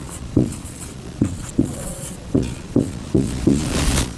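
Marker pen writing on a whiteboard: a run of short taps and strokes as digits are written, with one longer scratchy stroke about four seconds in.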